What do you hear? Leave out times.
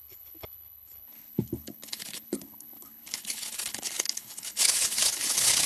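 Fine wet-and-dry sandpaper being rubbed by hand over a hardened JB Weld repair on a plastic housing, wet-sanding. A few handling knocks come first.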